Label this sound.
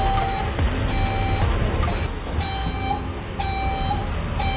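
reversing alarm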